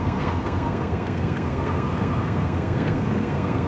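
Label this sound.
freight train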